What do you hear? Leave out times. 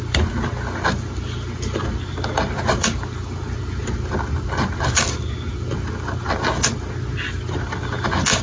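A tortoise's hind feet scraping and flicking gravelly soil as it digs a nest hole for its eggs. The sound is a series of irregular gritty clicks.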